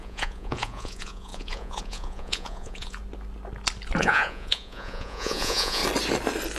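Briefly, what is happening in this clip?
Close-miked chewing of braised pork knuckle: a steady run of small mouth clicks and smacks.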